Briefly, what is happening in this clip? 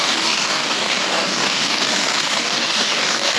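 Steady heavy rain falling: a dense, even hiss of countless small drops.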